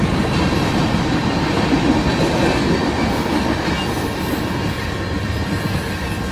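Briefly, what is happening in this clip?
Freight train cars rolling past.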